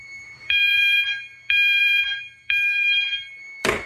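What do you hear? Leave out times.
System Sensor MASS fire alarm sounder set to its 800 Hz tone, sounding in the panel-coded temporal code-3 pattern.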